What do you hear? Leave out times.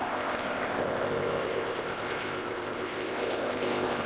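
Sikorsky UH-60 Black Hawk helicopter flying low overhead: the loud beat of its rotor blades over the whine of its twin turboshaft engines.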